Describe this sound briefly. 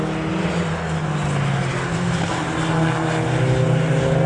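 Racing car engines revving hard as the cars pass, their notes climbing and dropping back at each gear change, with tyre squeal and skidding.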